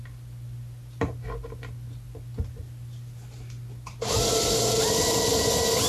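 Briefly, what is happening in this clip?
Power drill driving a mounting screw into a board. After a few light handling clicks.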